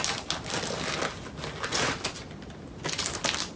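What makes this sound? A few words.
plastic packaging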